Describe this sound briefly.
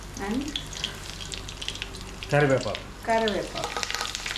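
Whole spices and dried red chillies sizzling and crackling in hot oil and ghee in an aluminium pan, the tempering for a pulao.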